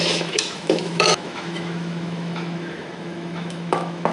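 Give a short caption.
Slotted metal tongs clicking and tapping against a ceramic plate and a contact grill while crisp croffles are handled. There are a few clicks early.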